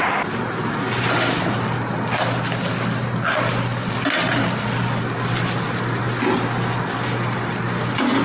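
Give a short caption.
Kitchen work at a crepe stall.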